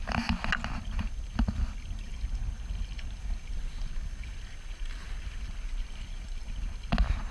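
A Dart 18 catamaran under sail: water washing along the hulls over a low steady rumble, with a clatter of knocks about half a second in and one sharp knock near the end.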